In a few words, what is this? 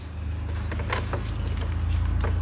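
cordless drill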